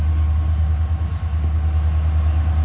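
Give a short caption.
Union Pacific diesel locomotive approaching and passing close by.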